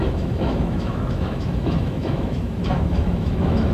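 Freight train of empty trash-container cars rolling past a grade crossing, heard from inside a car: a steady low rumble of wheels on rail with faint, irregular clicks.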